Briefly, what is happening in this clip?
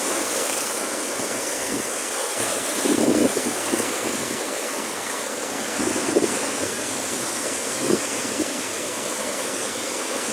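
Ocean surf breaking against a rock reef: a steady rushing wash of white water, with water streaming back off the rocks. Brief gusts of wind buffet the microphone a few times.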